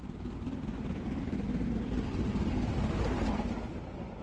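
Steam locomotive and tender roaring through the station at speed: the rumble builds as it approaches, is loudest as it passes close about three seconds in, then eases off.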